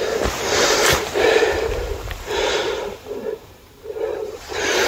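A man breathing hard in a quick run of short breaths, out of breath, with a brief pause a little past the middle.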